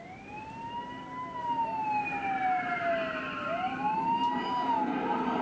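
Storm wind howling and whistling, several wavering tones sliding up and down over a steady rush of wind, growing louder about a second in.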